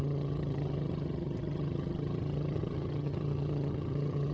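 Motorcycle engine running at steady revs while riding, heard from the rider's seat, with an even, rapid firing pulse and no change in pitch.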